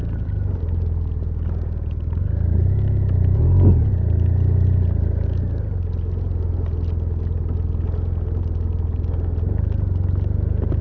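BMW touring motorcycle engine running at low town speed, a steady low rumble that picks up briefly about three and a half seconds in, with a short sharp sound just before the end.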